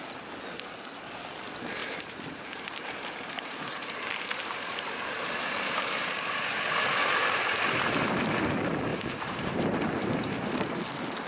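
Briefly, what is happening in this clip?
Wind on the microphone and the rolling and rattling of a bicycle being ridden over asphalt and gravel.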